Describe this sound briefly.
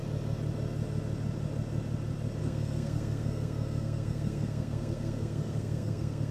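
Steady engine drone, idling, with a fast even pulse in its low rumble and faint steady high-pitched whines above it.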